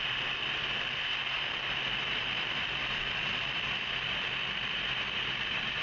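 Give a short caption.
CO2 laser cutter running as it cuts MDF: a steady, even hiss with a high edge and a low hum underneath.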